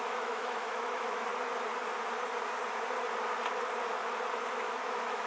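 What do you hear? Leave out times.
A swarm of honeybees buzzing: a dense, steady hum of many bees flying around the cluster, the sound of a colony swarming out of its crowded hive with a new queen.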